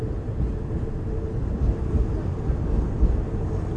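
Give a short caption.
Passenger train running, heard from a rider's seat in a third-class carriage: a steady low rumble of wheels on rails with a faint held hum, growing gradually louder.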